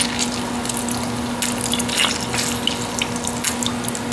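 Lemon half squeezed by hand, its juice dripping into the empty plastic jar of a Vitamix blender: faint scattered drips and small squelches over a steady low hum.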